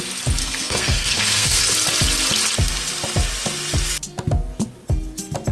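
Diced raw potatoes sizzling as they fry in hot oil in a frying pan. The sizzle cuts off suddenly about four seconds in.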